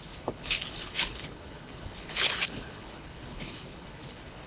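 Steady high-pitched chorus of insects. A few short scuffs and rustles from someone moving close by cut across it, the loudest about two and a half seconds in.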